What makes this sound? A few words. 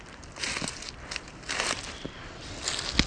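footsteps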